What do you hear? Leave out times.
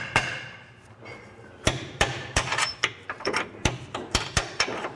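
Hammer striking metal in repeated taps, some leaving a short ring.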